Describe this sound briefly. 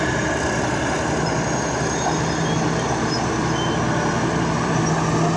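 Caterpillar D9G bulldozer working under load as it pushes soil with its blade: the diesel engine runs steadily while high whining tones from the machine rise and fall, and the sound grows gradually louder.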